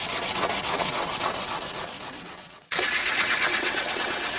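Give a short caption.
Scotch-Brite pad scrubbing back and forth over the rusty steel blade of an 1860s Disston hand saw, scouring off rust.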